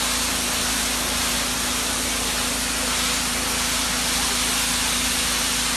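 Ryobi 2900 psi gas pressure washer at work: a loud, steady hiss of the high-pressure water jet striking a concrete driveway, over the constant hum of the running engine.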